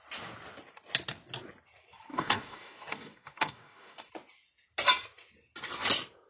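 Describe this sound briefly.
Irregular clicks and clatter from hands handling an opened electric fence energizer and its capacitors on a workbench.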